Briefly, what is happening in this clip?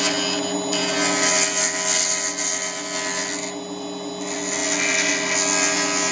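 Wood lathe running with a steady motor hum while a hand-held turning tool cuts a wooden pen blank on a mandrel, giving an on-and-off scraping as shavings fly off.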